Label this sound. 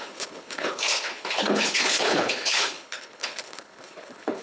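clatter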